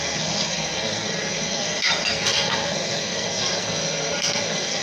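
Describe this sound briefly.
Metal spoon clinking and scraping against a plate and the rim of a metal cooking pot while seasoning is scraped off the plate into the pot.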